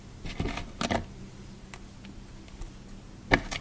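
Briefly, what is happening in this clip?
Small plastic Plus-Plus building pieces clicking as they are pressed together, picked from a loose pile and set down on a table: a few scattered light clicks.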